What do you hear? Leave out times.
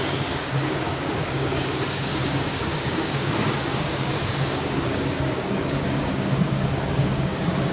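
Adhesive-tape roll cutting machine running steadily, its motors driven by inverters: an even low hum with a thin, steady high whine over it.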